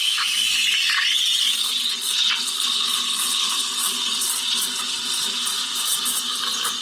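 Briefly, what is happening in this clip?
Anza espresso machine's steam wand steaming milk in a jug.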